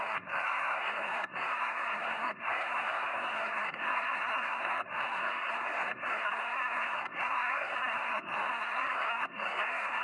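HF shortwave receiver tuned to 8122 kHz with an open, empty channel: steady static hiss in a narrow voice-bandwidth passband, with a brief dropout about once a second.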